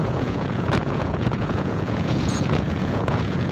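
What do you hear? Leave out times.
Steady wind noise on the microphone of a moving vehicle.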